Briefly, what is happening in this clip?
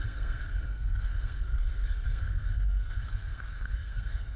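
Snowboard sliding down a snow slope: a steady low rumble of the board over the snow mixed with wind on the microphone.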